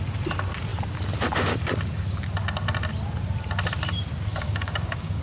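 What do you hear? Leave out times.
Outdoor field ambience.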